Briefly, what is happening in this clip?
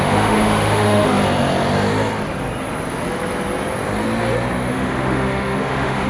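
Alstom Citadis trams running past at close range: low humming drive tones over the rolling of steel wheels on the rails.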